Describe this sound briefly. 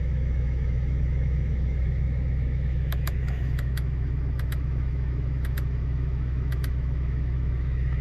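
Audi RS6 C8's twin-turbo V8 idling, a steady low rumble heard from inside the cabin.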